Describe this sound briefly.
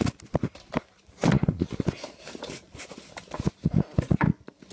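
Handling noise of a phone being carried and moved: irregular rustling, crackling and light knocks.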